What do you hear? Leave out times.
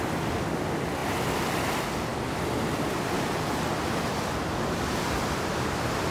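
Steady rush of wind and water on a motor yacht under way.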